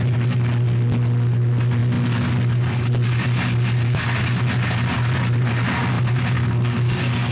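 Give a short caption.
Sustained high-voltage electrical arc at a burning substation: a loud, steady electrical buzz with a dense crackling hiss over it.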